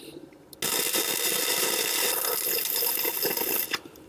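Wire-feed welder arc crackling for about three seconds while laying a spot weld. The crackle starts sharply about a second in and cuts off suddenly when the trigger is released.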